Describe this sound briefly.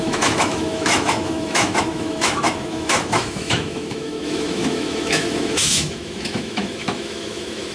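Mushroom spawn production machine running: a steady hum under irregular clattering clicks and knocks from its chain-and-sprocket mechanism, with a few short bursts of hissing.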